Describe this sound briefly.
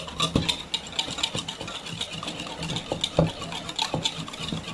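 Wire whisk beating an egg mixture in a bowl: rapid, irregular clicking and tapping of the wires against the bowl's sides.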